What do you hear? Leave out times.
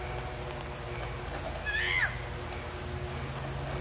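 Steady high-pitched insect chorus.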